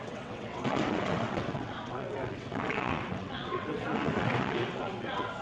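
People's voices in a large indoor hall, with several louder, noisier bursts about a half, two and a half and four seconds in.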